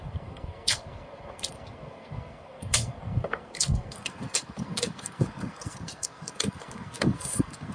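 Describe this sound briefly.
Close-up eating sounds of rice and mutton paya curry eaten by hand: irregular wet chewing smacks and clicks, with squishes as the fingers mix rice and gravy on the plate.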